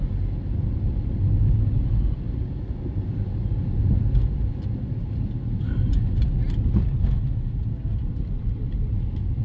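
A car driving along: a steady low rumble of engine and road noise.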